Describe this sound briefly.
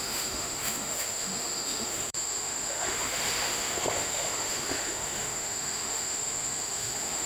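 Insects, crickets or cicadas, droning steadily at a high pitch.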